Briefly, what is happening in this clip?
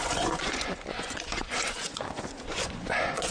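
Footsteps crunching through deep snow, with the branches of a freshly felled tree rustling against clothing.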